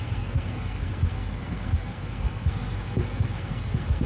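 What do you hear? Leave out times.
Marker writing on a whiteboard: faint, irregular taps and squeaks of the felt tip against the board.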